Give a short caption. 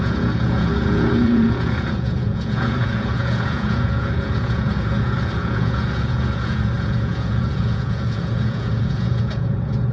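Brush chipper's engine running steadily.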